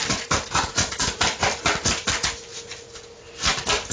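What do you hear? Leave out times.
A deck of tarot cards being shuffled by hand.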